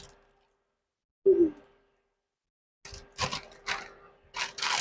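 Plastic instant-noodle packets crinkling and crackling as they are handled and opened, in the last two seconds or so. About one and a half seconds in there is one short, low hum-like sound.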